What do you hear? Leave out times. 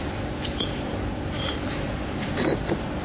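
A few separate light clinks and clicks of small hard objects being handled, the first with a brief ring.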